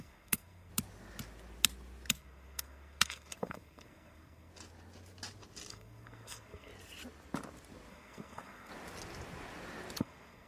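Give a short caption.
A pebble tapping on a cooked spider crab leg laid on a rock to crack the shell.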